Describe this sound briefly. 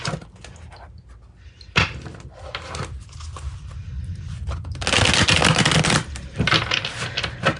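Osho Zen Tarot deck being shuffled by hand: the cards click and slap against each other.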